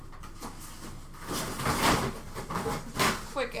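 Handling noises from card packaging at a counter: a rustle with a click about two seconds in, then a single sharp knock about a second later.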